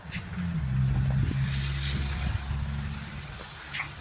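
Car engine and road noise heard inside the moving car's cabin: a low steady hum, with a brief rush of hiss about two seconds in.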